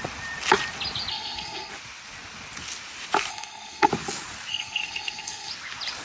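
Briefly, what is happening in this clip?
A knife knocking on a wooden cutting board while cutting an onion: a few sharp knocks.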